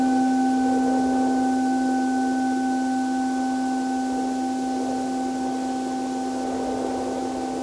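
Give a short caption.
Meditation singing bowl ringing after a strike.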